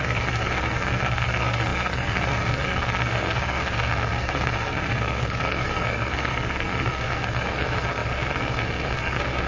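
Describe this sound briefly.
Open-cockpit biplane in flight: its piston engine drones steadily under a rush of wind from the slipstream.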